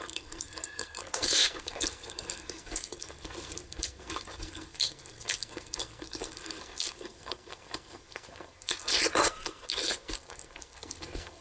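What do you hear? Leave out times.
Close-miked eating sounds: a person chewing a mouthful of rice, curry and fried food, with about ten sharp crunches and mouth smacks at irregular intervals.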